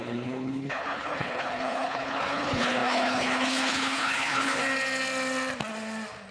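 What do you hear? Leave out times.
Rally cars driven flat out on a tarmac stage, one of them a Mitsubishi Lancer Evolution, their engines revving hard and dropping back through gear changes and lifts, with tyres squealing. Several cars pass in turn, and the sound changes abruptly at each cut.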